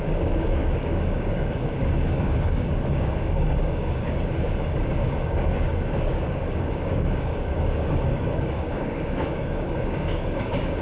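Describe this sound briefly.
Steady running noise of a moving passenger train heard from inside the carriage: wheels rolling on the rails with a low, even rumble.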